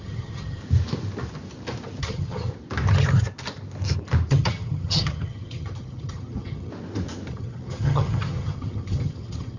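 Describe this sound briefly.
Knocks and thumps of panelled wooden doors being pulled open and pushed against.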